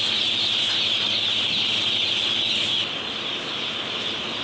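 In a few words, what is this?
chicks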